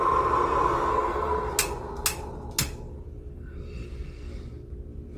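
A person smoking a ceremonial pipe: a long breathy blow for the first three seconds, three sharp clicks about half a second apart near its end, then soft puffs drawn on the pipe.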